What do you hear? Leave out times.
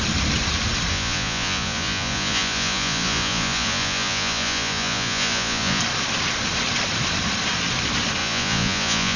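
Steady rain during a thunderstorm, an even hiss with a few sharp drip ticks. Low rumbles of distant thunder swell and fade underneath.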